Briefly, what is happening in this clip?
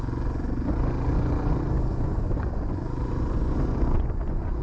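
Dual-sport motorcycle engine running while the bike is ridden along a rough dirt trail.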